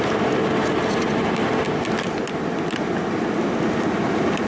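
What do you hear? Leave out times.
Steady cabin roar of an Airbus A320-family airliner's engines and airflow on final approach, heard from a window seat over the wing.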